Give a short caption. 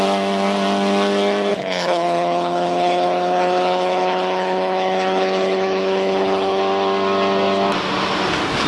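Rally car engines at full racing throttle, pulling up through the gears.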